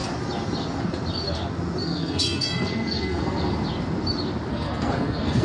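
A TTC CLRV streetcar passing close by on steel rails, a steady rumble with wheel clatter, and a brief high squeal from the wheels about two seconds in.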